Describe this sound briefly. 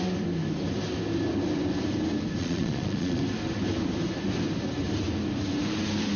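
Oil tank cars of a long freight train rolling past at close range: a steady, loud rumble of steel wheels on the rails, with a few sharper clanks.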